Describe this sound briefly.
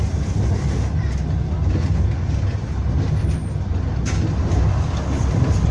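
Steady low rumble of a moving passenger train, heard from inside the carriage as the wheels run along the rails.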